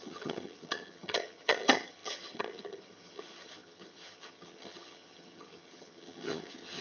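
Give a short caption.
Steel hand tools clinking and knocking against a steel wheel rim as locking pliers are moved along the rim edge and a tire spoon is worked in to lever a lawn tractor tire bead onto the rim. A scatter of short, sharp metallic clicks.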